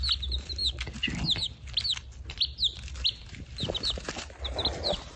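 A brooder full of baby chicks peeping: many short, high peeps overlapping one another throughout, with a few soft clicks about three and a half and four and a half seconds in and a low steady hum underneath.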